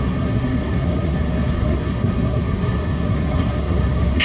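Firewood vending machine running with a steady low mechanical rumble as it delivers a bundle of firewood to the chute. Near the end a loud exclamation from a person cuts in over it.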